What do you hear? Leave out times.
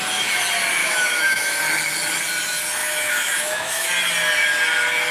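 Hand-held electric power cutter running, its wheel grinding through metal railing tube in several long cutting passes with a harsh, hissing rasp over a steady motor whine.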